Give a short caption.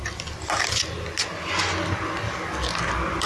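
A spoon stirring and scraping a thick dish-soap and baking-soda paste in a plastic tub. There are several sharp clicks of the spoon against the plastic and a scratchy rubbing in between.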